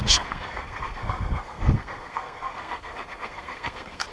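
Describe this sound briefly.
Several dogs panting rapidly close to the microphone.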